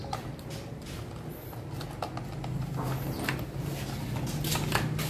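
Small scattered clicks and scrapes of a screwdriver working a circuit breaker's terminal screw while wires and lugs are handled, with a low steady hum growing from about two and a half seconds in.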